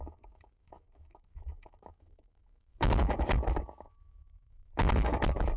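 Two shotgun shots about two seconds apart, each very loud with a sudden onset and a short rolling tail, preceded by a few light knocks.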